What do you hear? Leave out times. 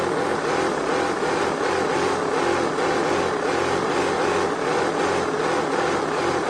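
Toyan FS-V800 four-stroke V8 model engine running, blipped by hand at the throttle.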